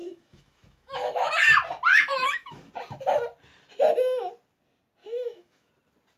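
A child laughing in several high-pitched bursts, loudest from about a half to two and a half seconds in, with a last short burst near the end.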